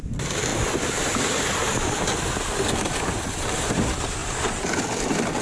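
Wind buffeting the camera microphone with a low rumble. From about half a second in, a steady, grainy scraping hiss joins it: a plastic ice-fishing sled being dragged on a rope across snow-covered ice.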